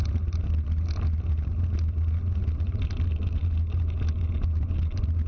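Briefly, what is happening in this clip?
Steady low rumble of a ride heard from a camera mounted on a moving two-wheeler: wind on the microphone and road noise, with scattered clicks and rattles.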